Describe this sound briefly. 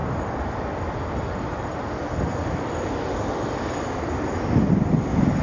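Airbus A380-841 airliner taxiing, its four Rolls-Royce Trent 970 turbofans running steadily at taxi power: a constant high whine over a broad rumble.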